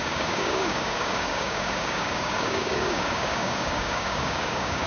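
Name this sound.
bird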